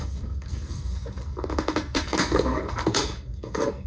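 Plastic takeout container being handled and its lid pried open: a run of sharp clicks and creaks from about a third of the way in, with a few more clicks near the end.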